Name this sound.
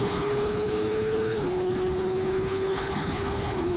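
motorcycle engine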